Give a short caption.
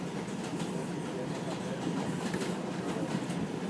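R142 subway car running along the track, heard from inside the car: a steady rumble of wheels on rails with irregular clicks and clacks as the wheels cross rail joints.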